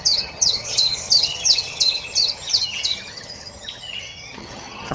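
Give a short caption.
Woodland songbirds singing: a busy repeated warbling phrase.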